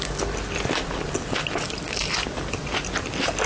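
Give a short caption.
Close-miked biting and chewing of a Vietnamese fresh spring roll (rice paper wrapped around crab stick, lettuce and rice vermicelli): a continuous, irregular run of small wet clicks and crunches.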